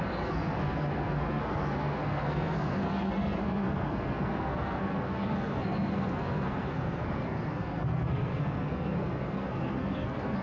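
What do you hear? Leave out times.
Outdoor city ambience: a steady rumble of distant traffic with a low engine hum that fades in and out, and faint chirps over it.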